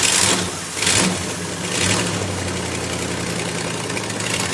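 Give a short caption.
Tractor engine sound starting up.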